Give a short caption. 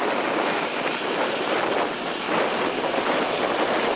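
John Deere W650 combine harvester running under load while cutting wheat: a loud, continuous drone of engine and threshing machinery.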